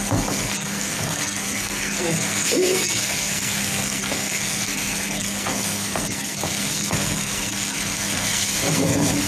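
Tomato sauce sizzling steadily in a frying pan on a gas hob, with a few brief clatters as it is stirred.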